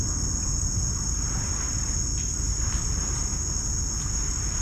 Caqalai Island, Lomaiviti, Fidschi - Caqalai Island in the evening
Soundscape of the late evening on Caqalai Island (pronounced Thangalai). Off season. About 10 people on the island and them either already asleep or being quiet. Sound of waves from nearby beach. Click and Crack sounds from twigs and branches. Various Insects. The squeaky and croaky calls from the canopy are from Pacific Reef Herons (Egretta sacra) at their night time or high-tide roost. Dummy head microphone placed in an area covered with trees and lush undergrowth. Mic facing south west. Recorded with a Sound Devices 702 field recorder and a modified Crown - SASS setup incorporating two Sennheiser mkh 20 microphones.
June 2012